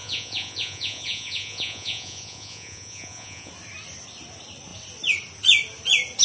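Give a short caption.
Birds calling in a garden.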